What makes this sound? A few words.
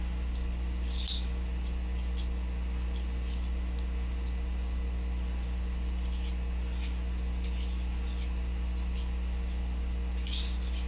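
fly tying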